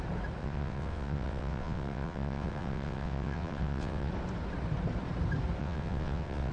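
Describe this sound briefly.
Mitsubishi Pajero 4x4 engine running steadily while driving up a rough off-road track, with wind buffeting the microphone.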